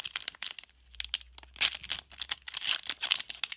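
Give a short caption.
Foil trading-card pack (Panini Rookies and Stars football) being crinkled and torn open.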